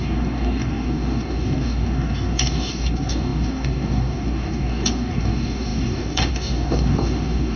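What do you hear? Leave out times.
A frying pan of egg cooking on a gas stove over low heat: a steady low rumble, with a handful of short sharp clicks scattered through it.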